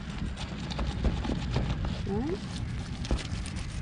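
A knife scoring slits into the side of a whole carp on cardboard: irregular scrapes and knocks as the blade cuts through scales and skin.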